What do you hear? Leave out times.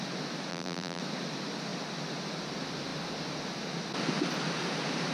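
Rushing water of a cascading creek and waterfall, a steady dense hiss with no pitch.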